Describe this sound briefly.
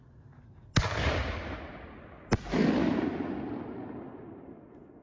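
Consumer HD canister firework shell fired from a fiberglass mortar tube: a sharp launch bang.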